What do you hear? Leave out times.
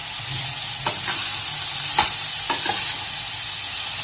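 Shredded cabbage being stirred into spiced oil in a stainless steel kadhai: a steady sizzle, with the spoon knocking and scraping against the pan a few times.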